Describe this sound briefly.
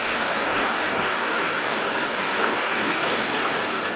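Steady rushing noise, like running water or hiss.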